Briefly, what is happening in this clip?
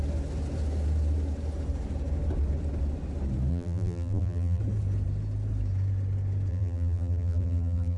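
Amphibious all-terrain vehicle's engine running steadily, heard from inside the cabin while the vehicle is afloat.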